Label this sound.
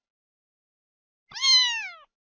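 cat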